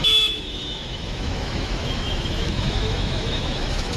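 Busy street traffic din with a short car horn toot about a quarter second in and fainter horn toots later.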